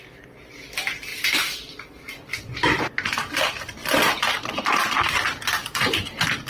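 Knife cutting through guanciale (cured pork cheek) on a cutting board: quiet handling at first, then a run of short, irregular cuts and taps from about two seconds in.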